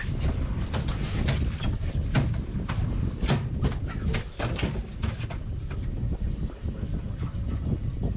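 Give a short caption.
Wind buffeting the microphone over water noise around a small boat.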